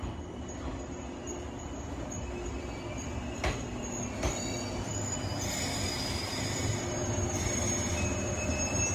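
A JNR 189 series electric train pulls into the platform under braking, its low rumble growing slowly louder. There are two sharp clacks about three and a half seconds in, and a high-pitched squeal rises in the second half as it slows.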